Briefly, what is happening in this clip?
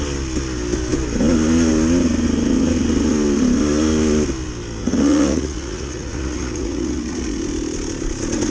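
Dirt bike engine ridden on a trail.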